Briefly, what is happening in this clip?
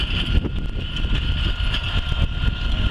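John Deere 8310R tractor running steadily under load as it pulls a 24-row Case IH 1250 Early Riser planter past. A steady high whine sits over the engine's rumble, and strong wind buffets the microphone.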